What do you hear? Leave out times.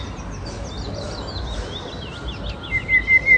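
A songbird singing: phrase after phrase of fast trills of rapidly repeated high notes, each at a different pitch.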